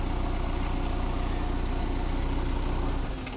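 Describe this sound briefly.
Car engine idling close by.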